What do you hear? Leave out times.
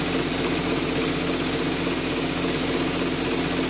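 Drywall hopper texture gun hissing steadily as compressed air sprays mud, over the constant hum of the air compressor that feeds it.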